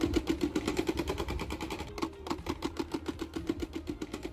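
A thin plastic card flapping against a bicycle's spokes inside a plastic-bottle mock silencer, making a rapid, even rattle of about ten clicks a second like a small motorbike. It grows quieter as the bike rides away.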